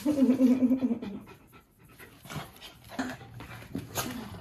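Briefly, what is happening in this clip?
Two Jindo mix dogs play-wrestling: panting and light scuffling of paws on the mat.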